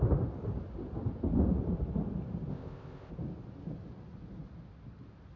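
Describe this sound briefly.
Thunder: a low rumble builds.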